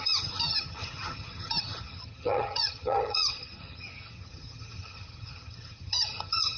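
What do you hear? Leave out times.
English Labrador Retriever puppy yipping.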